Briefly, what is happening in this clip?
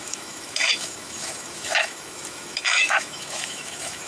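A cleaver cutting and scraping raw chitala fish flesh on a wooden cutting board: soft scrapes broken by scattered sharp taps and clicks.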